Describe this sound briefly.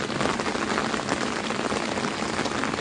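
Steady rain falling, an even hiss scattered with the small ticks of raindrops.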